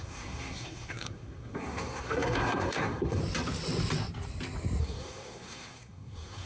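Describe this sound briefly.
Cab door of an old C10 pickup being opened.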